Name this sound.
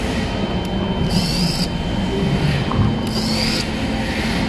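cordless drill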